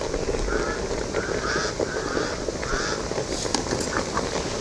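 Short honking bird calls, about six in a few seconds, over a steady low background noise.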